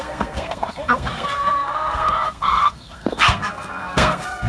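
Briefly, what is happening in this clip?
Mixed flock of chickens, ducks and guinea fowl clucking and calling while feeding, with many sharp clicks.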